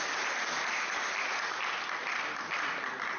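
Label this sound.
applause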